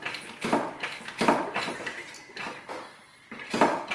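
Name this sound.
brake pedal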